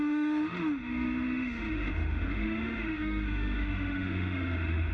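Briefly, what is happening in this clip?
160 cc pit bike's single-cylinder four-stroke engine running hard, heard from on board. The revs hold high.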